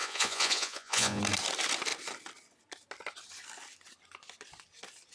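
Waxed-paper wrapper of a 1981 Topps football card pack crinkling and tearing as it is pulled open by hand, then faint light clicks of the cardboard cards being handled.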